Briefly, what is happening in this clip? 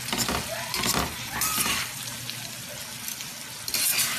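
A metal spatula scraping and knocking against a square metal pan while stirring chicken sisig with tofu as it fries.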